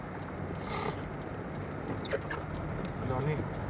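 Steady low hum of a car running at low speed, heard from inside the cabin.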